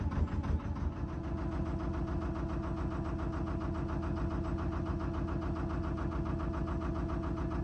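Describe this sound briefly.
A narrowboat's engine running steadily as the boat cruises. Later it gives way to water rushing through a canal lock, with wind buffeting the microphone.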